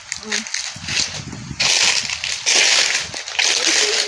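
Footsteps crunching on dry fallen banana leaves: three crackling steps about a second apart in the second half.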